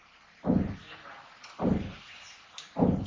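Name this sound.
thump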